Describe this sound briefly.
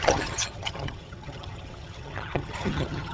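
Wind and sea noise on an offshore fishing boat at sea.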